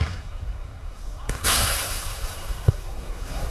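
A football being kicked on an artificial grass pitch: a sharp thud just after the start and another about two and a half seconds in, with a short rush of noise between them. Faint shouts from players are heard.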